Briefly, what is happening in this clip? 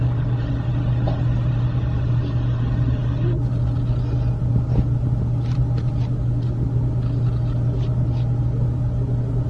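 Steady low rumbling hum.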